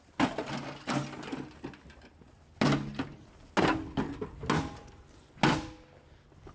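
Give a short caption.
The sheet-metal casing of a wrecked microwave oven being struck again and again: about twenty sharp, irregular bangs, some coming in quick pairs and a few ringing briefly.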